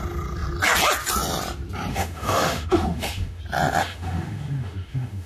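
Small Pomeranian growling, with a series of short, sharp yaps on top; the loudest yap comes about half a second in.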